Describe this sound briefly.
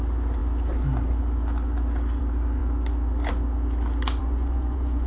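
Steady low electrical hum with a faint hiss.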